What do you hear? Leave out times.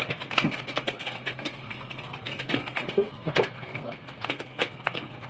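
Utensils clinking and scraping on plates as several people eat together.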